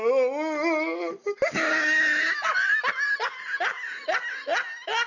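Loud, hearty laughter: a long wavering laugh, then a run of rhythmic 'ha-ha-ha' strokes, about two or three a second.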